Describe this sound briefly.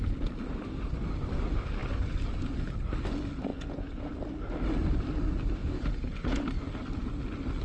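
Transition Patrol mountain bike ridden down a dirt trail: tyres rolling over dirt and rock, with repeated knocks and rattles from the bike over bumps, under steady wind buffeting on the microphone.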